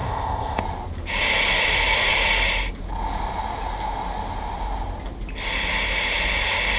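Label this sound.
breathing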